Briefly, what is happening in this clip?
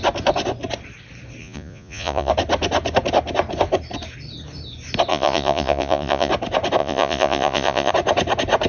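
A coin scratching the coating off a scratch-off lottery ticket in quick back-and-forth strokes.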